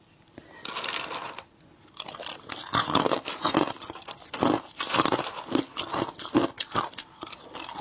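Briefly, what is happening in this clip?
Hard chunks of ice being bitten and chewed close to the microphone: a fast, irregular run of crisp crunches, one after another.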